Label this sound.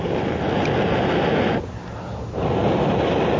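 blowing breath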